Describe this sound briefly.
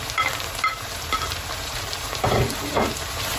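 Sliced mushrooms scraped off a plate into a hot nonstick pan of onions.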